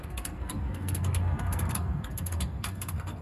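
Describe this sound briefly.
Ratcheting torque wrench clicking in irregular short runs as it is swung back and forth, tightening a rear shock absorber's lower mounting bolt.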